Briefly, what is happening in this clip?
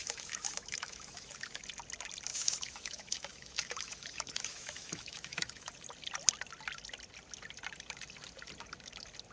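Water trickling and dripping close by, a run of small irregular splashes and drips.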